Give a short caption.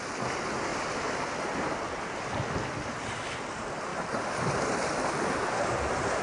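Sea waves washing against a jetty, with wind blowing across the microphone.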